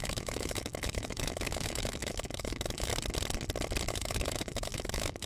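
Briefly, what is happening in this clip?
Wind buffeting a handlebar-mounted camera's microphone, with knobby tyres rumbling over a gravel dirt track on a fast descent; a loud, steady noise that eases briefly a few times.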